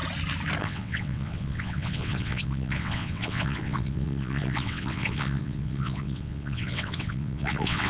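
Shallow muddy water trickling, under a steady low hum, with scattered faint crackles.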